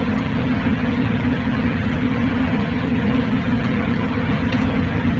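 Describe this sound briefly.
Steady mechanical hum with a broad rushing noise from a commercial kitchen's running equipment, constant in level, with faint light knocks of a wooden spoon stirring in a large metal pot.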